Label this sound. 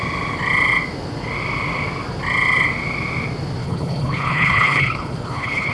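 frog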